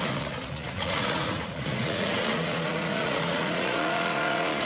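Drag-racing Camaros' engines running loudly at the starting line. About three and a half seconds in, one engine revs up in a rising pitch and holds high.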